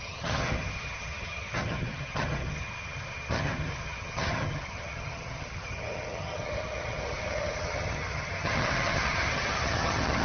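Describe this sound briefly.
Jet engine of a jet-powered semi truck.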